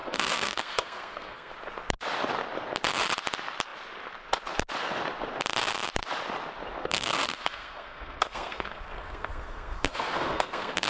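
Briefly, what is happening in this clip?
Alba Feuerwerk 'Aeon' mini fireworks battery firing shot after shot.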